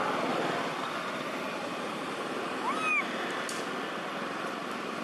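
Steady outdoor background noise, with one short animal call about halfway through that rises then falls in pitch.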